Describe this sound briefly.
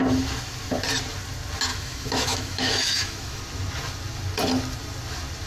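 A spoon stirring and mixing oats into a thick tomato-masala mixture in a pressure cooker pot, scraping and clicking irregularly against the metal.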